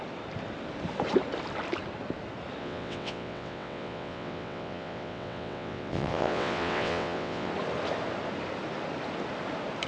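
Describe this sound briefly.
Shallow creek water running steadily over a rocky bed.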